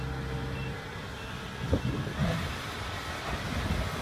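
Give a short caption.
Kubota crawler rice combine harvester's diesel engine running as it crawls down into a flooded rice field.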